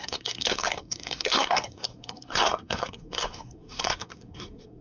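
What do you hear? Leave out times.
Foil wrapper of a trading-card booster pack crinkling and tearing as it is ripped open by hand: a run of irregular crackles.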